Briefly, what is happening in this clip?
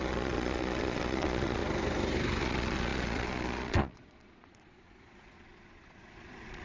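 Kia Sportage engine idling steadily, heard up close with the bonnet open.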